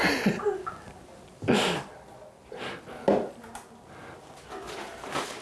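Brief laughter, then quiet handling noises in a small room, with one sharp click a little past the middle.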